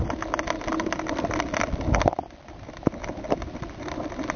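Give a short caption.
Muffled underwater noise picked up by a submerged camera, a dense low rumble with irregular crackling clicks and knocks that drops off suddenly a few times.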